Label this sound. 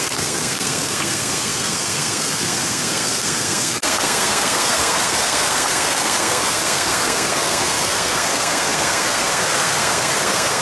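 ambient noise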